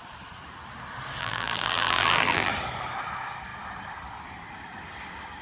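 A road vehicle passing close by, its tyre and engine noise swelling to a peak about two and a half seconds in, dropping in pitch as it goes, then fading.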